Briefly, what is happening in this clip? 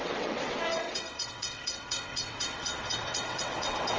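Diesel-electric locomotives hauling a container freight train past, growing louder as they approach and draw level.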